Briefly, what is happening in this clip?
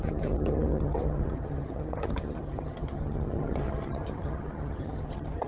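Clothing rustling and rubbing as two people embrace, with scattered small clicks.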